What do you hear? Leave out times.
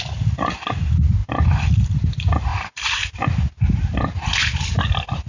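Sow grunting low and repeatedly in a rough, pulsing rumble, with short sharper sounds in between.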